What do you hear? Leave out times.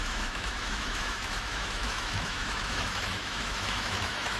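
HO-scale model trains, an E5 Shinkansen set and a container freight train, rolling along plastic viaduct track.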